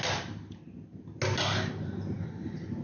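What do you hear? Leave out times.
Apple snail shells being dropped and set into a perforated stainless steel steamer basket, clattering against the steel and each other in irregular clacks, with a low steady hum underneath.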